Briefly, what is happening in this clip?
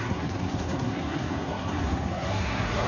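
Maurer spinning roller coaster running on its steel track, a steady mechanical running sound with voices mixed in.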